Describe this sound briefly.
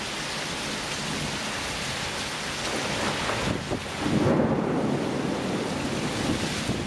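Torrential downpour, heavy rain pouring steadily.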